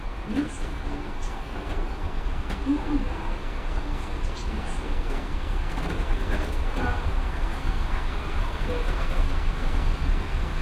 cologne, strassenbahnfahrt, nächster halt, frankfurt
soundmap:köln/ nrw
fahrt mit der strassenbahn, hier temporär u-bahn, linie 1, abends, nächster halt höhenberg, frankfurter strasse - hier wieder über tage
project: social ambiences/ listen to the people - in & outdoor nearfield